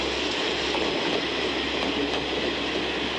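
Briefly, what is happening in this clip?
Three-car JR KiHa 40 / KiHa 47 diesel railcar train running slowly past: its diesel engines and wheels on the rails make a steady drone.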